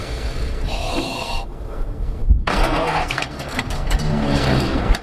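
Ford flathead engine cranking over on its starter without catching, with a short break and a click about halfway through before the cranking resumes.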